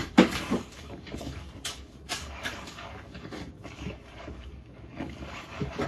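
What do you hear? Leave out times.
Hands tossing and rubbing raw potato wedges in a plastic mixing bowl: irregular knocks and clatter.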